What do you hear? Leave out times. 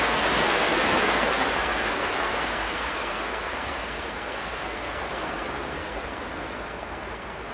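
Ocean surf: waves breaking and washing out, with three swells.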